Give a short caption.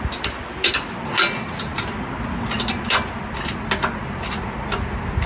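Irregular sharp metal clicks and knocks over a low rumble as a wheeled lift carrying an engine is rolled and shifted slowly across a driveway.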